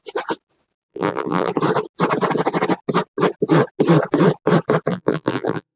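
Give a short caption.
Pencil drawn quickly across a large sheet of drawing paper on a wooden board, sketching hair lines.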